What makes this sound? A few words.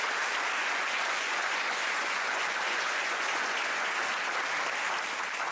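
applause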